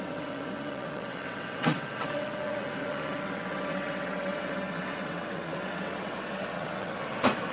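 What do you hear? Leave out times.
A 1980 Case 1845 Uni-loader skid steer's engine runs steadily while the machine works. A higher whine comes and goes several times over it, and a few sharp clanks ring out.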